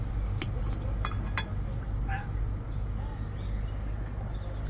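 Metal cutlery clinking against a dinner plate, three sharp clinks in the first second and a half, over a steady low hum.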